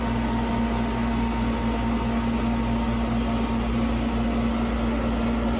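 Steady background hum of a running machine, with a constant low tone over a faint even hiss.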